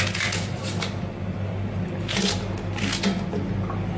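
Chunks of raw onion dropped by hand into an aluminium pressure cooker onto mutton and spices: a few short, light knocks and rustles, the clearest about two seconds in, over a steady low hum.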